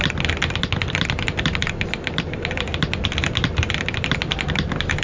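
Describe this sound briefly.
Fast, continuous typing on a mechanical keyboard with lubed Akko Cream Yellow V3 linear switches, a polycarbonate case and plate, a tape mod and silicone dampening. The keystrokes come in a dense stream.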